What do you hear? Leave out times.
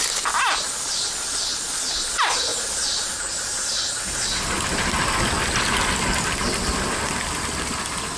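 Caiman hatchlings calling.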